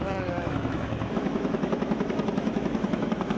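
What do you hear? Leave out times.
Street noise of a crowd and a vehicle engine.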